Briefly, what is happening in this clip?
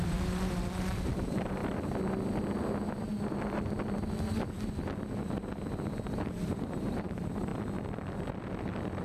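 DJI F450 quadcopter's electric motors and propellers running in flight, heard close from the onboard GoPro Hero3. A steady, loud hum whose pitch shifts slightly as the throttle changes.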